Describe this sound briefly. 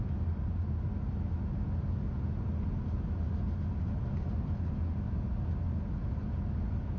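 Steady cabin noise of an Embraer E145 regional jet: a constant low rumble from its rear-mounted Rolls-Royce AE 3007 turbofans, with a faint steady whine above it.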